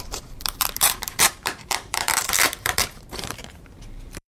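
Clear protective plastic film being peeled off the front of a small camera: a quick run of crinkling, crackling snaps that stops about three and a half seconds in.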